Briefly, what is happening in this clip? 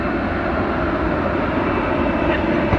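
Boeing 737 jet airliner on final approach.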